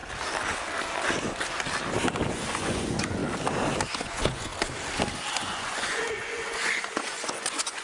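Ice hockey skates scraping and carving across the ice, with sharp clicks and knocks of a stick handling the puck and bumping on the ice, heard close up from the skating player.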